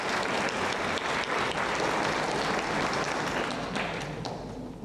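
Audience applauding: dense clapping that thins out and dies away near the end, with a few last single claps.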